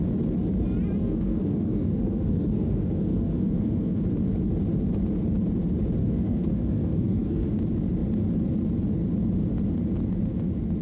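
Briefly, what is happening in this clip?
Boeing 737-800 landing, heard from a cabin window seat.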